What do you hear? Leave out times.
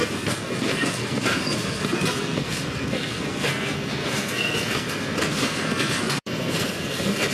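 Covered grain hopper cars rolling past on jointed track. The steel wheels rumble and click over the rail joints, with a few short high wheel squeals.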